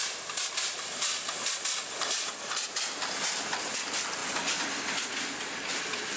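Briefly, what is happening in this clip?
PKP Pt47 2-8-2 steam locomotive hauling a passenger train past.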